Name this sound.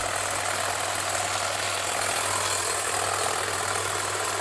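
hedge trimmer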